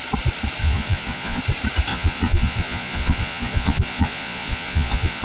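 Irregular soft taps and thumps of a computer keyboard and mouse being clicked, with Ctrl+Z pressed repeatedly.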